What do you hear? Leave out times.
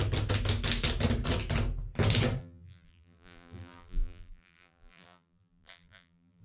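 A cloth wiping wet glass in quick, rapid strokes.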